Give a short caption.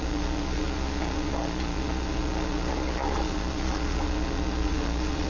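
Steady electrical mains hum running under the recording.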